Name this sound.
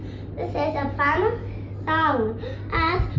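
child singing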